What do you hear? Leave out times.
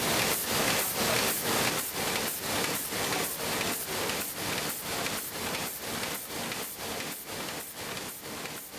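Printing press running.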